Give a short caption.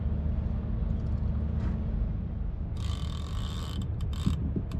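Fishing reel ratcheting as a fish pulls line from it.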